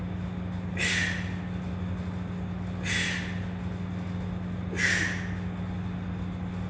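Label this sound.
breathing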